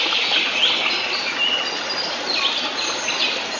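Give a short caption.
Small birds chirping and singing in bursts of quick, repeated short notes over the steady rush of running water.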